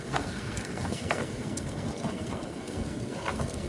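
Net being hauled aboard a small fishing boat at sea: low wind and water noise with a few light clicks and knocks scattered through.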